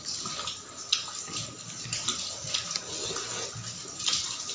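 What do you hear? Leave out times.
Close-up wet chewing and mouth smacks of rice being eaten by hand, mixed with the squish of rice being kneaded by fingers on a steel plate. The sound is a continuous patter of many small, sharp, wet clicks.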